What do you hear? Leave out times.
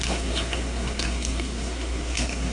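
Egg-and-milk-soaked bread slices frying in butter and coconut oil in a pan.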